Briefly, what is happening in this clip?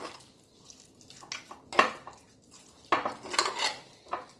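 A metal spoon stirring thick chocolate brownie batter in a ceramic mug, with irregular clinks and scrapes against the mug's sides and bottom.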